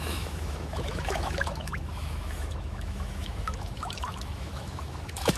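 Shallow river current running and trickling, with scattered drips and small splashes as a freshly landed smallmouth bass is handled just above the water. A single sharp click near the end.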